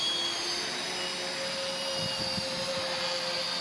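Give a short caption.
A quadcopter's four electric motors and propellers running at a steady hover, holding position on their own in GPS position hold.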